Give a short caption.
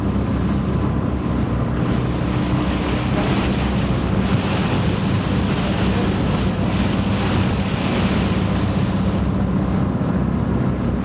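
Boat engine running with a steady low drone under heavy wind buffeting the microphone and the rush of water.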